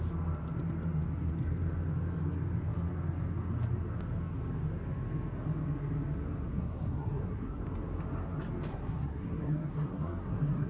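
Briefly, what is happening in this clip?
Steady low hum and rumble of a powered-up CNC lathe idling, its spindle not turning.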